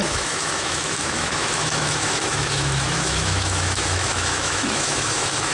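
Minced pork, banana peppers and baby corn frying in a wok as holy basil leaves are stirred in with a wooden spatula: a steady sizzling hiss.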